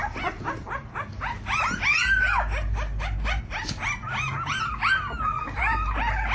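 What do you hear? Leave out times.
A litter of two-week-old pocket bully puppies crying.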